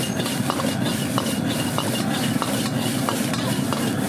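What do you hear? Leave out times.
Fried rice sizzling in a wok over a gas burner while a metal ladle scrapes and clinks against the wok in quick, irregular strokes as it is stir-fried.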